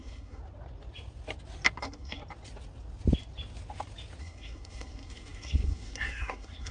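Short high bird chirps repeating in the background, with three sharp knocks from handling the mitre saw's switch box and screwdriver. Near the end there is a brief pitched animal call.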